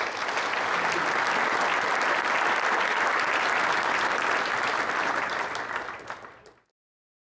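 Audience applauding: the clapping builds up, then dies away and is cut off suddenly near the end.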